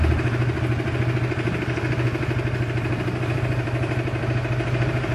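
Motorcycle engine idling steadily, with a fast, even pulse.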